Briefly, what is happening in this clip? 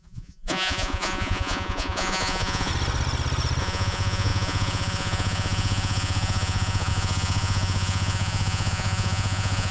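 Hud-Son Oscar 428 sawmill's gasoline engine started cold on choke.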